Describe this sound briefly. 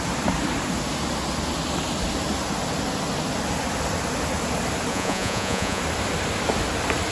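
Steady rush of water spilling over a small rocky cascade into a pool.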